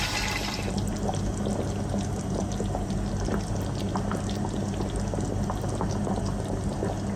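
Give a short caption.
Chicken legs simmering in tomato sauce in a frying pan.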